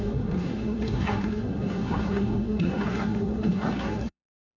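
Bare hands squelching and turning raw chicken wings in a wet spice marinade in a glass bowl, with a few soft knocks against the glass, over a steady low hum. The sound cuts off abruptly a little after four seconds.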